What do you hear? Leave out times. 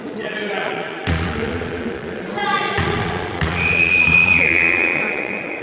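A basketball bouncing on a sports-hall floor, a few separate thuds that echo in the hall, mixed with players' voices calling out.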